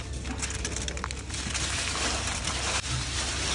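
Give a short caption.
Aluminium foil and baking paper crinkling and crackling irregularly as hands pull them away from a baked sponge cake.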